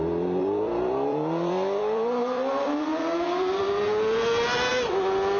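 Motorcycle engine accelerating, its pitch climbing steadily for about five seconds, then dropping briefly with a gear change and climbing again.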